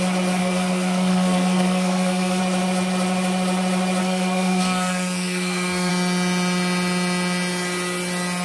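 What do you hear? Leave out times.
DeWalt D26453 random orbit sander, freshly fitted with a new pad brake and springs, running steadily with a high hum and the hiss of sandpaper on pine.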